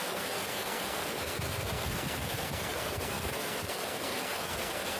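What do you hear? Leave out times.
Artificial stepped waterfall fountain: water cascading down tiered stone steps into a pool, a steady, even rush.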